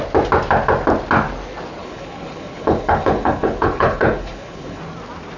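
A visitor knocking from outside the house: two quick rounds of about seven or eight knocks, a second and a half apart, the last knock of each round the hardest.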